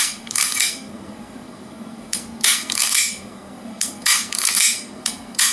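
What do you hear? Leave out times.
Tokyo Marui Hi-Capa Infinity gas blowback airsoft pistol firing about a dozen shots in quick groups of two or three. Each shot is a sharp crack with a short hiss of gas as the slide cycles.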